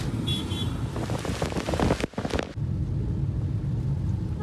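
Inside a car driving in heavy rain: a steady low rumble of the car on the road with rain hissing on the windscreen. A horn starts to sound near the end.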